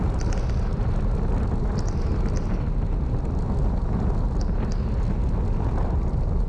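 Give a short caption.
Wind rushing over the microphone of a bike-mounted camera on a fast road-bike descent: a loud, steady, deep rush.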